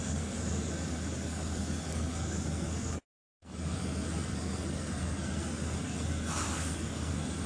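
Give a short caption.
City bus engine and road noise heard from inside the bus: a steady drone with a deep low hum.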